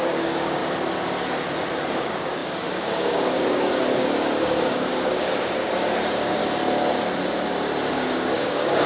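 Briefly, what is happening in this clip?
Electric wood crusher (sawdust-making machine) running steadily as wood logs are fed in and ground into sawdust.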